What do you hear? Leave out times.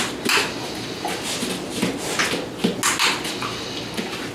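Sharp clicks.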